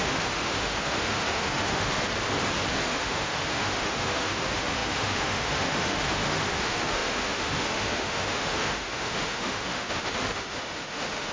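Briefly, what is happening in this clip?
Loud, even hiss of static on the analog FPV video link's audio channel. It swells and dips as the signal fades with range.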